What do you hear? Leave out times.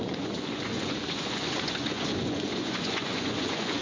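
Heavy rain pouring steadily in a thunderstorm.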